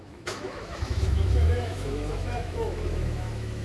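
A car engine running close by, a steady low rumble that swells about a second in, with voices talking over it; a single sharp knock about half a second in.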